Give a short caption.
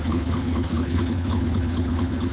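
1939 Triumph Tiger 100's 500cc parallel-twin engine idling steadily through its exhausts.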